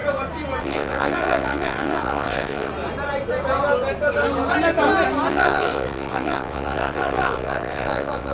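Several people talking over one another in indistinct chatter, with a steady low hum underneath.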